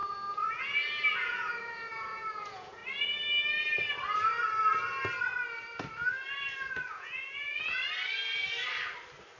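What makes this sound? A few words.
cat meow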